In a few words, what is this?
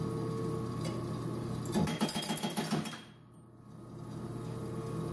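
scrap chopper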